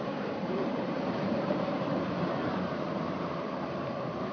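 A New Holland T7070 farm tractor's diesel engine running hard under load as it drags a tractor-pull weight sled. The sound fades slowly as the tractor moves away.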